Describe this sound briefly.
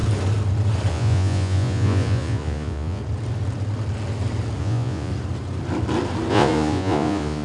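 A field of dirt-track street stock race cars running as a pack, a steady low engine drone.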